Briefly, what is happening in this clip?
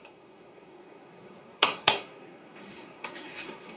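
A spoon knocking and clinking against a cooking pot while a layer of khoya is spread over rice: one knock.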